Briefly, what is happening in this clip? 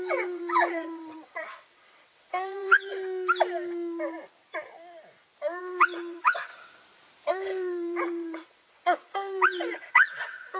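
A man and a Bruno de Jura hound howling together.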